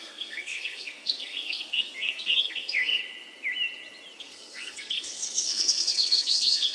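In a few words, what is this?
birds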